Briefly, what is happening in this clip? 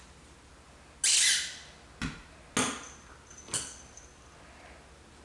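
Tennis ball bouncing on a hard floor: about nine sharp knocks at uneven intervals.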